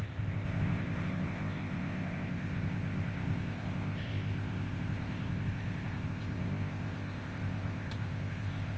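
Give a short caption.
Tractor diesel engine running steadily as it drives the hydraulic tipper that lifts a trolley bed full of sand.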